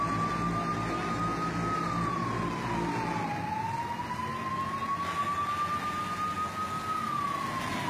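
Fire engine siren in a slow wail: a single tone rises for about two seconds, then drops back, twice. Underneath is a steady background of noise and a low rumble.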